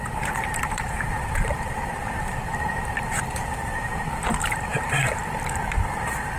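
Water lapping and sloshing against a small outrigger boat, with scattered light knocks and clicks from gear handled at the boat's side, a few of them sharper around the middle.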